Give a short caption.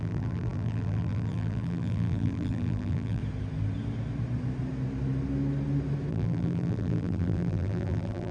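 Vehicle engines running nearby, a steady low hum of idling traffic.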